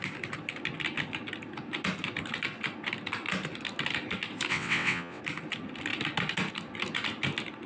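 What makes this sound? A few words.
computer keyboard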